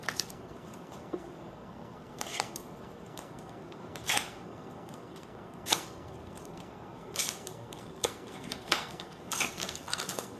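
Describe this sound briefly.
Short plastic clicks and rustles of fingers working at an SSD, peeling off the small plastic tab that protects its connector.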